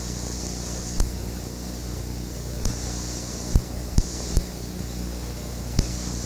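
Steady faint electrical hum and hiss of a blank recording, broken by seven short, sharp clicks at uneven intervals.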